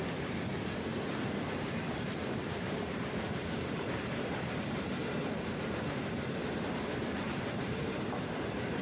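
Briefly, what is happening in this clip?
Freight train's flat wagons rolling past, their steel wheels clattering over the rail in a steady, loud rumble.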